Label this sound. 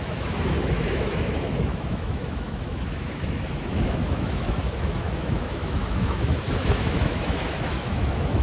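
ocean surf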